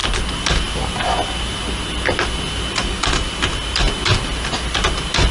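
Computer keyboard keys being pressed: about eight faint keystrokes at irregular spacing, as a password is typed in.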